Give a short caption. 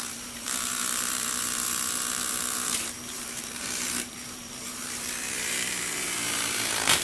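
A small electric circulator fan running, with a bird feather held into its spinning blades.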